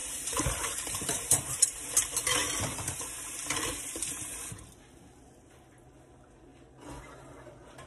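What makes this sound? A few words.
kitchen sink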